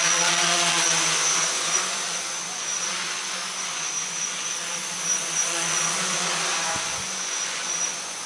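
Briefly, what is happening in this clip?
Three DT750 brushless motors spinning 10x4.7 props on a large tricopter, buzzing in flight with a wavering pitch as the throttle changes.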